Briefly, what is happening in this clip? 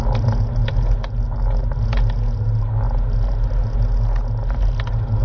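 Porsche 997's flat-six engine and tyre noise heard from inside the cabin while driving a wet road: a steady low rumble, with occasional light ticks and knocks.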